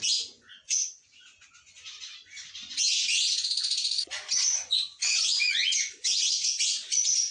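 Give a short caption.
Caged lovebirds chattering.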